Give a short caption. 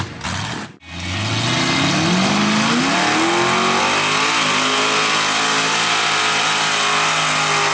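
Engine of a lifted pickup on tractor tires revving hard as it churns through a mud pit.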